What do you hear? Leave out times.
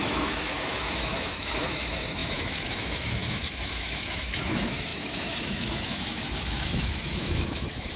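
Foam lance spraying thick snow foam onto a car's bodywork: a steady hiss that does not let up, over a low machine drone.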